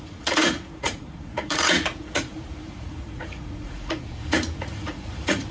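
Several sharp metallic clicks and knocks from handling the controls of an old Mariner 20 HP outboard, the loudest about two seconds in. The gear shift is loose and slips as the engine is worked.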